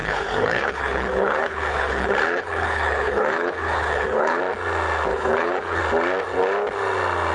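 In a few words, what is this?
car exhaust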